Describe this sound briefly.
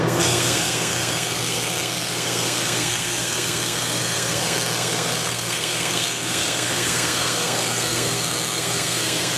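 TIG welding arc on an aluminum frame.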